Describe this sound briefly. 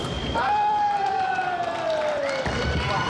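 Fencing bout with footwork on the piste.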